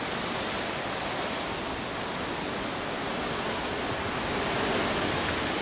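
Steady rushing hiss of wind, swelling slightly near the end.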